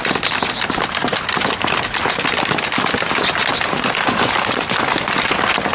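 Footsteps of a column of soldiers walking on a stone path: many overlapping, irregular steps, not in step with one another.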